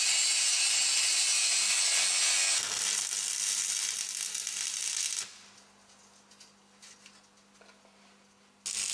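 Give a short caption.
Electric arc welding on steel strips.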